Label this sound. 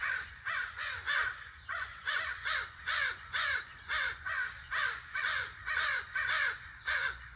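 crow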